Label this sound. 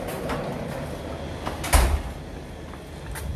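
footsteps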